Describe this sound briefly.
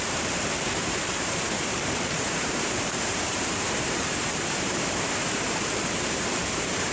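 Steady rush of freefall wind over the camera's microphone during a skydive, an unbroken even hiss.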